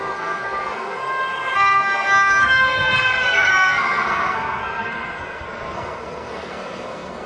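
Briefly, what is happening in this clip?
Light rail train running along the track, a steady rushing noise.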